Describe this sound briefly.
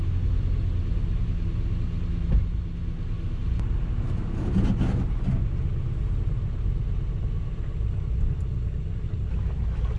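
Nissan pickup truck's engine running with a steady low rumble as it handles the boat trailer on a launch ramp.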